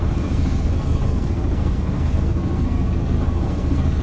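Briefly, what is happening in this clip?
A C&C 30 sailboat's inboard engine running at a steady speed, a constant low drone with no change in pitch.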